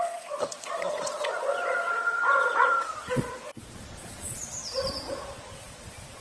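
Domestic fowl calling in a series of pitched calls, one held for about a second. Near the end, a small bird gives a high call that slides downward.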